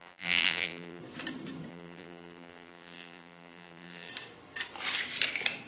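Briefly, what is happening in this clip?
Woodworking hand tools being handled on a workbench: a series of short scrapes and metallic clinks with pauses between them.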